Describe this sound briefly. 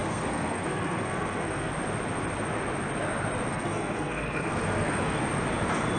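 A steady rushing noise, like air or machinery running, with thin high whistling tones.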